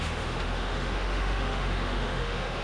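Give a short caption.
Loaded Hoa Mai log truck's engine labouring as the truck crawls over rocks in low gear, steadily growing louder as it comes closer.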